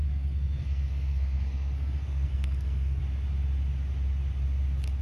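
Ford Excursion's engine idling close by: a steady deep rumble, with a couple of faint clicks over it.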